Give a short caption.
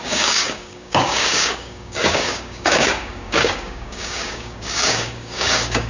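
Metal spoon scraping and stirring through coarse bath salts (Epsom salt, sea salt and baking soda with lavender buds) in a plastic mixing tub, pressing lumps against the bottom to blend them in: a run of uneven, gritty scrapes.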